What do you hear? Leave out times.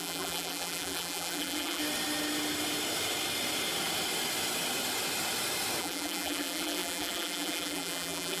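CNC router spindle running at high speed while a V-bit carves grooves into a wood panel.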